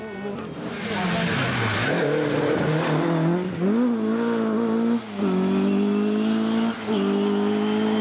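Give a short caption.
Historic rally cars' engines revving hard through a corner, the pitch climbing and dropping again and again with the gear changes as car after car goes through.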